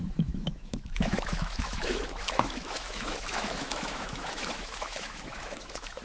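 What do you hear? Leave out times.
Water splashing and sloshing in uneven spells as hands paddle an inflatable vinyl raft.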